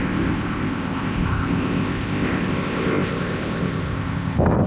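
Steady road traffic with engines running nearby, then one short loud thump near the end.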